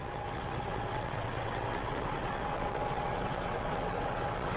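Heavy truck's diesel engine idling steadily, with a thin steady whine over it from just after the start.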